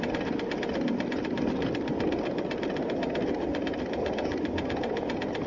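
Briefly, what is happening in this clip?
Inch-and-a-half scale, coal-fired Long Island Rail Road H-10 2-8-0 live steam locomotive running along 7½-inch gauge track, heard close up from on the engine: a fast, steady mechanical clatter of the running engine and its wheels on the rails.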